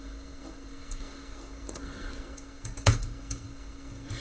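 A few scattered clicks from a computer keyboard, one louder about three seconds in, over a faint steady hum.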